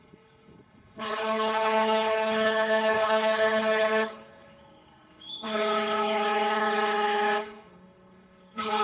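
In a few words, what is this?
ship horn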